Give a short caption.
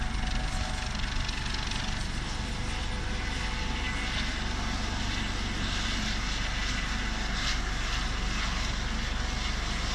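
Airbus AS365/565 Dauphin twin-turboshaft helicopter running on the ground with its main rotor and Fenestron tail rotor turning.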